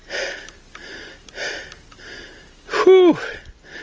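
A man breathing hard, short rough breaths roughly once a second, from the exertion of climbing a steep hill under a heavy pack. About three seconds in, one breath comes out as a louder voiced groan that falls in pitch.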